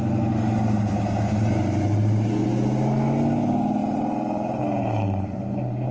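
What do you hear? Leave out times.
1966 Plymouth Belvedere Satellite's V8 engine revving and accelerating, its pitch climbing and dropping through the gears.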